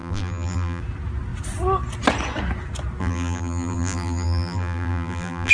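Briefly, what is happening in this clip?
Tennis balls popping on a hard court: scattered sharp single impacts of balls being bounced and struck.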